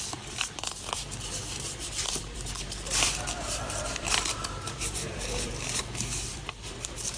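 A sheet of paper being folded and creased by hand: faint crinkling and rustling with short scratchy creasing strokes, over a low steady hum.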